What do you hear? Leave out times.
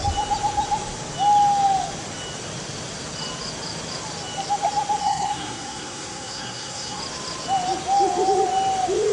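Owls hooting again and again over the steady rush of a shallow stream running over rocks.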